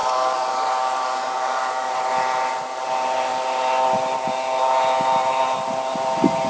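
Cheerson CX-20 quadcopter on an F330 frame, its four brushless motors and propellers giving a steady whining buzz in flight that grows louder about a third of half a second in, with slight shifts in pitch. A brief low bump stands out near the end.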